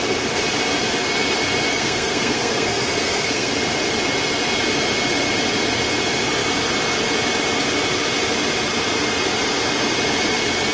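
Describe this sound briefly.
Steady rush of airflow over a Speed Astir glider's canopy and airframe in gliding flight, with a thin steady high tone underneath.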